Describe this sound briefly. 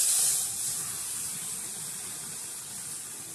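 Wet chopped potatoes and vegetables tipped into hot oil in a wok.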